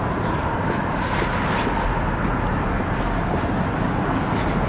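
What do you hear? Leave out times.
Steady city street background noise at night, a low hum of distant traffic.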